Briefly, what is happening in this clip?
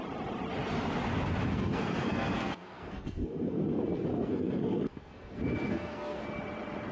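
Night city street ambience: passing car traffic and a general low rumble, with wind buffeting the microphone. The background changes abruptly several times.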